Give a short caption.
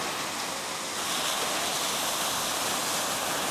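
Ocean surf, waves breaking and washing in.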